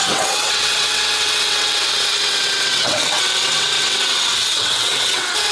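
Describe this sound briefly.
Corded electric drill boring holes through steel sheet metal for spot (plug) welds. The drill runs almost continuously, its pitch sagging and recovering as the bit bites.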